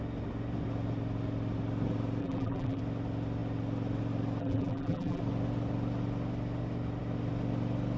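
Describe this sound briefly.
KTM 1190 Adventure's V-twin engine running through an Akrapovic exhaust on the move, held at a nearly constant engine speed.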